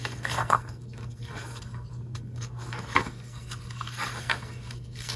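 Pages of a small 1967 magazine being turned and handled: paper rustling and flicking in short, irregular strokes, over a steady low hum.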